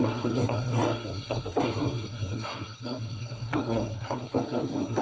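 A wooden spoon stirring thickening milk in a steel pot, knocking and scraping irregularly against the pot's bottom and sides as the milk is reduced. A steady low hum runs underneath.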